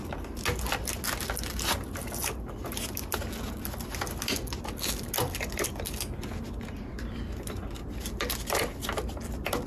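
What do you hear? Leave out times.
Irregular small clicks, taps and rustles of hands working among wiring and plastic valve parts under a draft beer dispenser while prying the cup sensor off the valve's plunger head.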